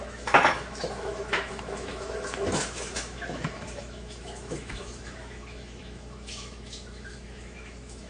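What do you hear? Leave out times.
Clinks and knocks of a cup and kitchen items being handled on a counter.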